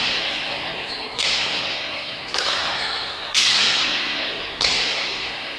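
A hand-pelota rally: the leather ball cracks sharply off players' hands and the fronton walls about once a second, five times. Each crack rings on in the echo of the empty hall.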